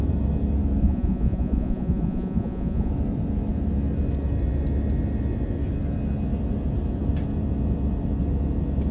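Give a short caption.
Steady cabin roar of an Airbus A320 climbing after takeoff: engine and airflow noise heard from inside the cabin, a constant low rumble with a steady hum over it and a few faint ticks.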